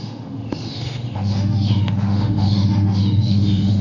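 Small birds chirping in quick, repeated high calls. About a second in, a steady low motor hum starts and becomes the loudest sound.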